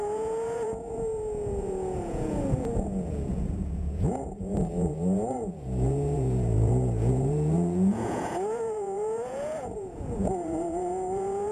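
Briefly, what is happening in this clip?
Porsche Carrera GT's V10 heard right at its exhaust tip while driven hard. Revs rise and ease off.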